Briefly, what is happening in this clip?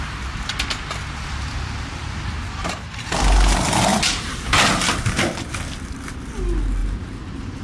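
Skateboard smacking and clattering on concrete in three bursts of sharp knocks as the skater bails on stair sets, with a steady rolling and rumbling noise in between.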